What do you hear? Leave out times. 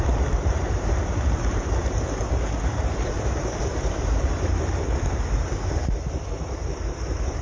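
OO gauge model train running along the track, heard from a camera riding on it.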